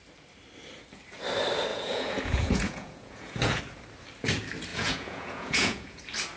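Footsteps scuffing and crunching on loose stone, with a string of sharp, irregular knocks starting about a second in.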